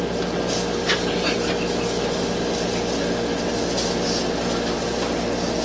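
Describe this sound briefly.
Steady hum inside a JR West 287 series electric train standing at a platform, from its air conditioning and onboard electrical equipment.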